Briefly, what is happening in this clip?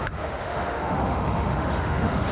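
Steady low rumble of wind buffeting the microphone.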